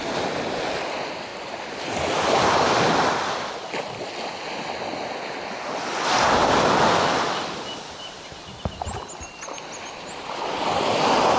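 Small waves washing up onto a sandy beach, three swells of surf each rising and fading about four to five seconds apart, with a few faint clicks between the second and third.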